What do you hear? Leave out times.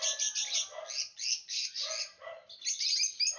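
A flock of lovebirds chattering with rapid, shrill chirps and calls, many birds at once.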